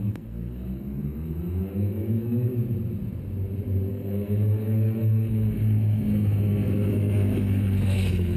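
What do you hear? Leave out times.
Yamaha YZF-R1's inline-four engine revving, its pitch climbing and falling back several times over a steady low drone.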